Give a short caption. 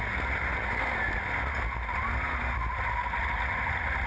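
Sprintcar V8 race engine heard from a camera on the front suspension, running with its revs gently rising and falling under a steady low rumble of wind and track noise.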